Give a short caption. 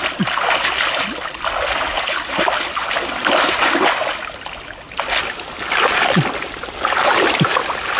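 Muddy shallow water sloshing and splashing as a man's hands and arms churn through the mud, groping for catfish.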